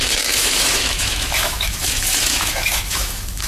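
Rustling of clothing and a cloth bag with the clatter of small hard objects being scooped up off a hard floor and dropped into the bag. A short louder sound comes near the end.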